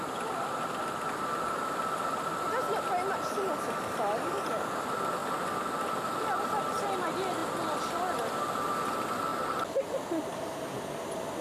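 Lift mechanism of a Mack water coaster running with a steady high whine as a boat car climbs past close by, over faint background voices; the whine cuts off abruptly a little before the end.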